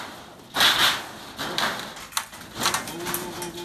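Repeated kicks against the loose door panel of an old metal shed being torn down: a sharp bang at the start, then several loud crashes and rattles as the panel gives.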